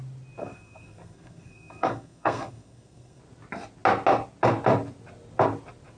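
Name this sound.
knocking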